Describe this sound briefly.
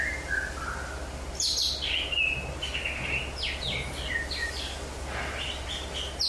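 Several wild birds chirping and calling in short, scattered notes and quick rising and falling whistles, a few overlapping at a time.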